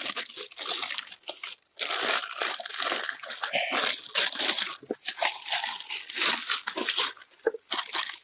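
Thin clear plastic bag crinkling and rustling as hands pull it off a boxed power planer, in irregular bursts with short pauses.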